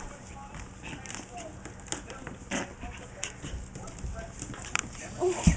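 Small white dog playing rough, with short vocal sounds and scuffling, mixed with knocks and rubbing from the handheld camera; the loudest knock comes just before the end.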